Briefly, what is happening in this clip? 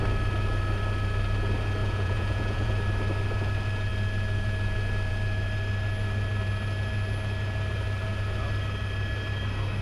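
Tour helicopter heard from inside its cabin in flight.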